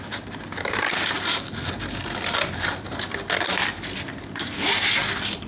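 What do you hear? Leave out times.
Scissors cutting through a paper plate.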